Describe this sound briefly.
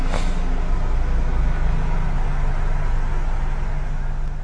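Steady low rumble of a van's engine idling, heard from inside the cab.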